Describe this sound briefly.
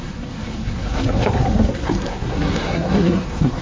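Wind rumbling on the microphone on a boat at sea: a steady low rumble, with scattered small clicks and knocks.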